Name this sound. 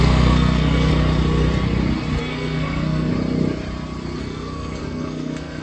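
engine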